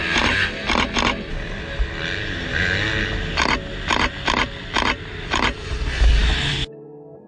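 A series of sharp single clicks, about ten in all and mostly about half a second apart, from a Nikon D3400 DSLR's shutter firing, over the steady noise of motocross bikes running on the track. The sound cuts off suddenly near the end.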